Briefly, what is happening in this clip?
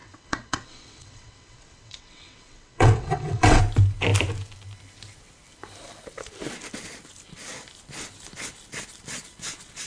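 Handling noises of kitchen items on a tabletop.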